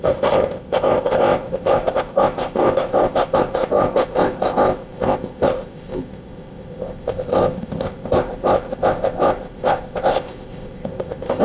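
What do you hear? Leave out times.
A hobby knife blade cuts through paper-faced foam board, scratching and rasping.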